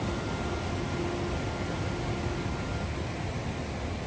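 Rushing water: a loud, steady roar.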